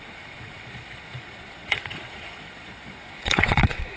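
Muffled river water heard through a half-submerged camera's waterproof housing, with one sharp click about two seconds in and then a loud cluster of knocks and bumps on the housing near the end.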